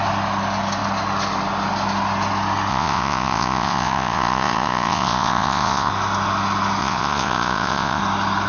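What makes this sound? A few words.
lawn tractor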